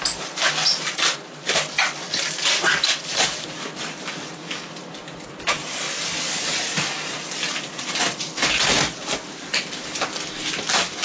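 Cardboard packaging and plastic stretch wrap being cut, ripped and handled while flatpack MDF cupboard panels are unpacked: a run of sharp crackles, rips and rustling, with two heavier knocks of wooden panels about eight and a half seconds in and again near the end.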